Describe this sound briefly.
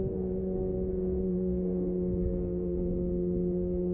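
2022 Kawasaki ZX-25R's 249 cc inline-four running through a DX Generation Pro Race exhaust with the dB killer out, heard from on the bike while riding.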